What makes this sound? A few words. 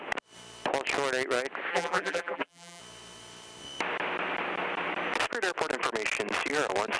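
aircraft radio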